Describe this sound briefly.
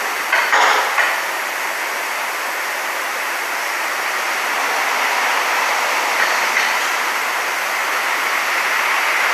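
Metal hand tools clinking and knocking on the underside of a minivan during a wheel alignment.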